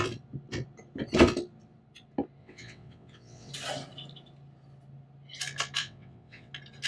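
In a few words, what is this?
monitor mount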